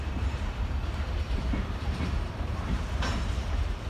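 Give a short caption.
Freight train rolling past on the yard tracks.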